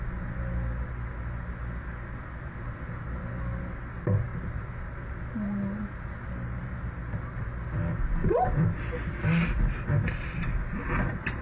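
Steady low hiss of a webcam microphone in a small room, broken by one sharp knock about four seconds in. Near the end a girl's voice gives a short rising sound, the loudest moment, followed by a few scattered vocal noises.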